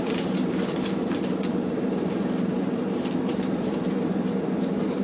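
A steady low hum with a few faint held tones in it, and scattered light clicks and taps over it.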